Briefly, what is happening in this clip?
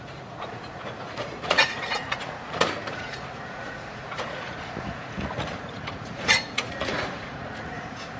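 Railroad tie-exchanger machine working wooden crossties: repeated knocks and clatter of timber and ballast.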